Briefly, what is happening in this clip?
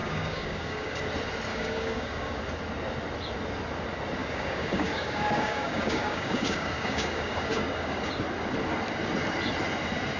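Amtrak Amfleet passenger cars rolling past close by as the train pulls out, their wheels clattering over the rail with scattered sharp clicks and brief light squeals.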